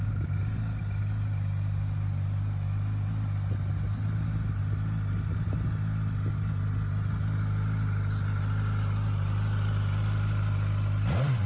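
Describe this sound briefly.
Suzuki GSX-S1000 Z's inline-four engine idling steadily.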